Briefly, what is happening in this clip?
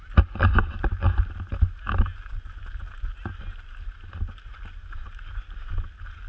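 Running footsteps thudding on a dirt forest trail, heard as muffled, irregular knocks from a camera jostled on a running body, over a steady low rumble of wind and movement on the microphone.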